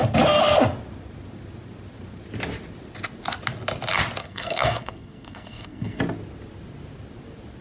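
Rollo thermal label printer feeding out a label with a brief mechanical buzz, then a string of sharp clicks and snaps as the label is torn off by hand, the loudest two around four and five seconds in.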